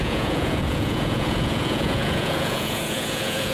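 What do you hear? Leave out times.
Motorbike engine running steadily at cruising speed, with a steady low engine tone under a dense rushing noise, and city traffic around it.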